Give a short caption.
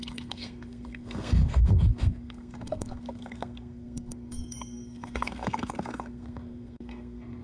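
Wet, slobbery flapping and smacking of a dog's loose lips and jowls as a hand rapidly jiggles its head, over a steady low hum.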